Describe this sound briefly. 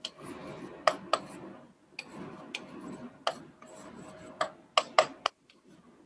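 Pen writing on an interactive display's screen: faint scratching strokes and sharp taps in two short runs.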